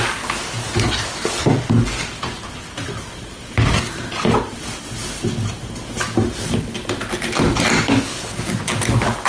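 Handling noises on a hollow plastic cargo tube made from 160 mm ventilation duct: rustling as mittens are stuffed inside, then scattered clicks and knocks as its plastic end cap is fitted. The sharpest knock comes about three and a half seconds in.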